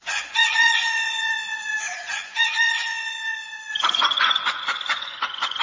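Rooster crowing twice, each crow a long call of nearly two seconds. About four seconds in, the crowing gives way to a steady high trill with quick repeated croaking calls.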